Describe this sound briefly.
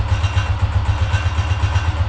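Honda CGL 125's single-cylinder four-stroke engine idling steadily, an even, fast exhaust beat with no revving.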